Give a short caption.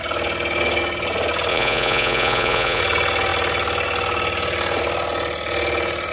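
Scroll saw running, its reciprocating blade cutting letters out of quarter-inch wood.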